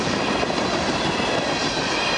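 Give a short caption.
A fast New York, Susquehanna & Western freight train sounds its locomotive air horn at a grade crossing in three long blasts.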